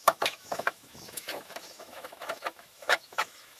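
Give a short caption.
Hand ratchet wrench clicking in fast runs as the fan shroud bolts are turned out.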